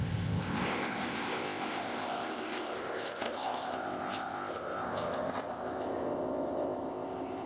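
Two drag cars, a first-generation Chevrolet Camaro and a late-model Ford Mustang, launch hard off the line. Their engines rev up through the gears, the pitch dropping back at shifts about three and five and a half seconds in, and fade as the cars run down the track. Near the end another engine starts to rev up.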